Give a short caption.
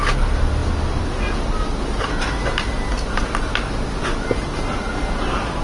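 Pre-soaked willow rods rustling and clicking as hands work them on a wooden block jig, with scattered sharp ticks.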